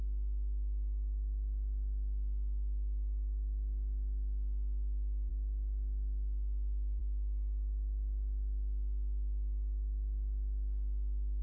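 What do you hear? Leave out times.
Steady low electrical hum with a stack of overtones, typical of mains hum picked up in the recording chain.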